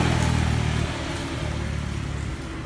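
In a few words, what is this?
engine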